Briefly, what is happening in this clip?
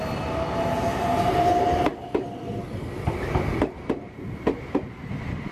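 Meitetsu 1700 series electric train creeping out of a siding over curved points.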